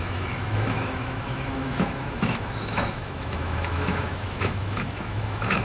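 Knife blade clicking and scraping against an alligator gar's hard, armour-like scales as the thick skin is cut away from the meat: faint, irregular ticks, with a steady low hum underneath.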